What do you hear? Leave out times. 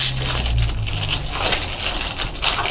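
Foil wrapper of a Panini Threads basketball card pack crinkling as it is torn open and peeled off the cards.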